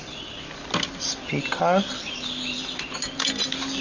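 A few sharp clicks and light rattles of wires and connectors being handled on a CRT television's circuit board, over a faint steady low hum that sets in about halfway through.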